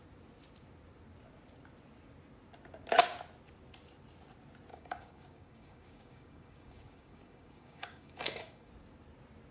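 Sharp clacks of a Beretta M9A3 with a weapon light going into and out of a Safariland 6034 SLS holster: a loud snap about a third of the way in, a lighter click a couple of seconds later, then a quick pair of clicks, the second one loud, as the pistol comes out. Faint rustling of gloved hands handling gun and holster in between.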